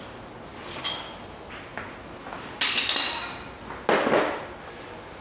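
Steel hand tools clinking: a long socket bar and 30 mm socket being worked off and handled at a car's front hub nut. A few sharp metallic clinks that ring briefly, the loudest cluster a little past halfway, then a duller knock.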